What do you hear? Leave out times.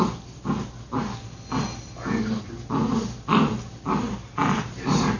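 Basset hound puppy and goldendoodle play-growling as they wrestle.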